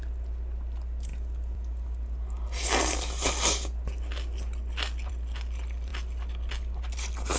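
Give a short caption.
Wet chewing with scattered clicks.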